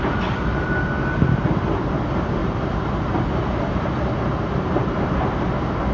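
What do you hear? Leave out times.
Passenger train running, heard from inside the carriage as a steady rumble of wheels on the rails.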